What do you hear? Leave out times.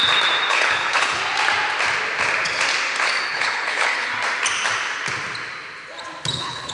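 Women's indoor volleyball rally: repeated sharp ball hits and footfalls on the hardwood court, with players' voices calling out.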